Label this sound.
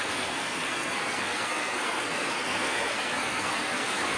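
rain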